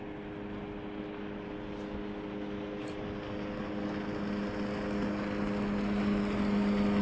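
A boat motor running at a steady pitch, a constant hum growing steadily louder, as the boat heads off to a new fishing spot.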